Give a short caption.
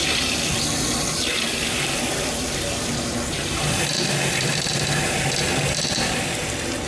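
Water running steadily through a water heater's copper piping and a hose as its valves are opened.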